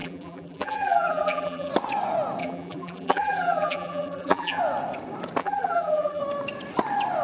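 Women's tennis rally: a racket strikes the ball about every second and a bit, and each shot comes with a long shriek from the hitter that falls in pitch. The two players' shrieks alternate, one voice sliding down steeply and the other holding a flatter two-note wail.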